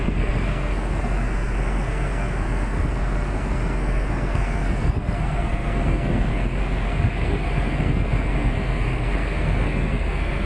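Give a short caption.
Steady rush of wind on the microphone and sea noise over the low drone of a supply boat's engine.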